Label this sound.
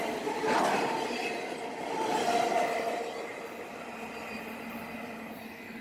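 freight train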